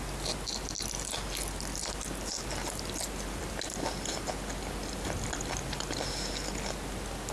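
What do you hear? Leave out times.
Close-miked eating sounds: chewing and wet mouth smacks on a mouthful of fried rice and salted egg eaten by hand, with scattered sharp clicks and crackles.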